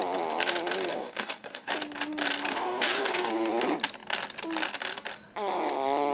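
A baby babbles and hums while fiddling with a plastic ring toy on a high-chair tray, the rings clicking and clacking; a busy run of sharp plastic clicks falls between about one and four seconds in.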